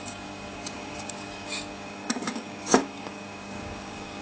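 Light metallic clicks and taps from handling the small brass and steel gear train of an electricity meter's register, with a quick cluster of taps and then one sharper knock about three seconds in. A faint steady hum lies underneath.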